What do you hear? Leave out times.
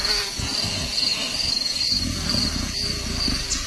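An insect chirping in a steady, high, pulsing trill over a low rumbling background.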